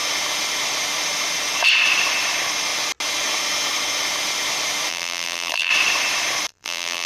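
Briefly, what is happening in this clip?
Field recording of the sharp sound reported with the aurora borealis, about 70 m above ground.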